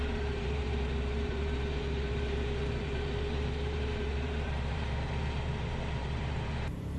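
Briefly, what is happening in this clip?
Kioti RX7320 diesel tractor engine running steadily, heard from inside the cab.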